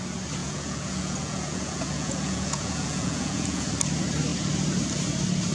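A steady low mechanical-sounding hum under a hiss, growing slightly louder, with a few faint ticks.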